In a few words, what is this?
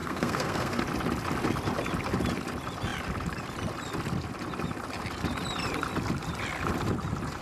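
boat on water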